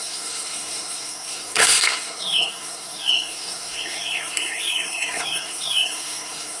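Single shot from a Gamo Whisper Elite air rifle firing a .177 Daisy Precision Max pellet: one sharp crack about one and a half seconds in, with a few faint clicks near the end. Insects drone steadily in the background with short chirps.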